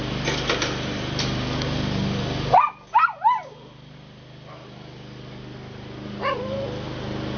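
Riding lawn mower engine running steadily, cutting high grass. A dog barks three times in quick succession about two and a half seconds in, and once more faintly later.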